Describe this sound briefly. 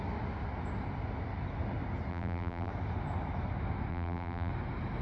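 Steady distant rumble of road traffic.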